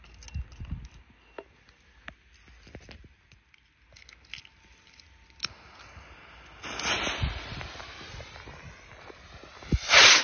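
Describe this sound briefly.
Scattered handling clicks and steps on grass and leaves.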